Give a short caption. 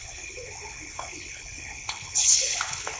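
Gram-flour-battered stuffed green chillies (mirchi pakoras) frying in oil in a steel karahi on a low flame.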